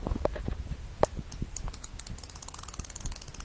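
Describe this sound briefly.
Insulin pen clicking: a few scattered clicks and knocks.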